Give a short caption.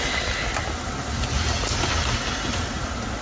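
Low rumble inside a parked car's cabin, with a few faint clicks as the phone is handled.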